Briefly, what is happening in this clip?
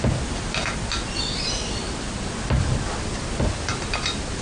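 Scattered light metal clicks and taps from a shifting spanner working a small nut on a Zenith carburettor, with a few short bird chirps in the background.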